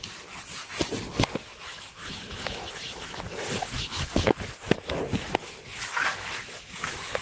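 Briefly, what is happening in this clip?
Whiteboard eraser rubbed back and forth over a whiteboard, wiping off marker writing.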